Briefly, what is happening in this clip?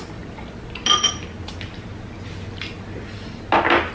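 Metal spoons clinking against ceramic soup bowls.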